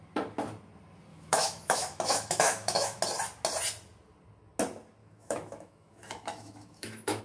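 A metal perforated ladle scraping and clattering against an aluminium kadai as roasted dal, chillies and curry leaves are scooped out. There is a dense run of scrapes and knocks for a couple of seconds, then a few separate metal knocks as the empty pan and ladle are handled.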